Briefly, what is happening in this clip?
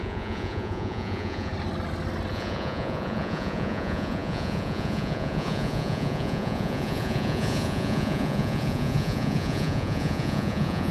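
Diesel locomotive hauling a passenger train, its engine making a steady low rumble that grows louder as the train approaches and draws level.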